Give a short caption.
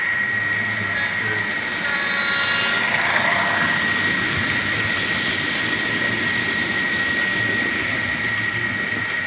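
Model Class 57 diesel locomotive running along the layout track with its coaches: a steady engine-like running sound with a constant high whine, and a brief passing swell a few times.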